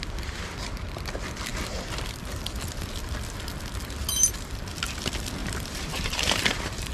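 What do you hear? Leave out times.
Campfire being lit: tinder and small kindling sticks crackle and rustle as they catch and are fed in by hand, with many small pops.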